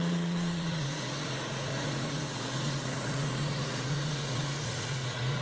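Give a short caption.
International super farm pulling tractor's turbocharged diesel engine running hard under load while pulling the sled.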